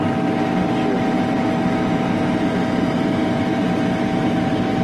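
A steady mechanical hum with a faint, steady whine, unchanging throughout.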